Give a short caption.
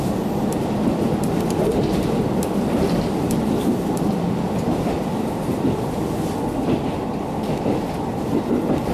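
KiHa 40 diesel railcar running along the line, heard from inside the car. Its diesel engine and wheels on the rails make a steady running noise, with scattered clicks from the rail joints.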